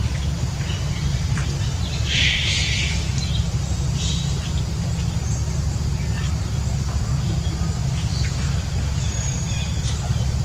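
Outdoor background: a steady low rumble, with a short hiss about two seconds in, and scattered faint clicks and a brief high chirp.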